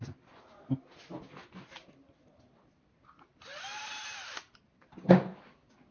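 Electric screwdriver runs for about a second, its motor whine rising and then falling as it drives a screw. Before it come light clicks and knocks of parts being handled, and near the end there is one loud clunk.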